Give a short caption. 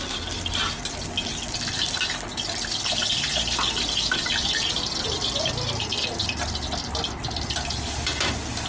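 Cooking oil heating in a wok, with a steady hiss and scattered crackles and spits as the pan gets hot.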